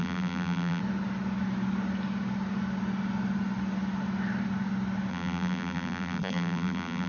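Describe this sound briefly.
A steady low hum.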